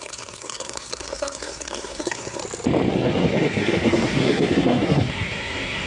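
Water splashing and trickling from a bamboo pipe spout. Cut off suddenly about two and a half seconds in by a louder, choppy rumble of a moving vehicle.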